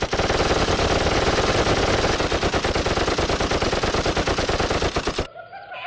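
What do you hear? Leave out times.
Automatic gunfire.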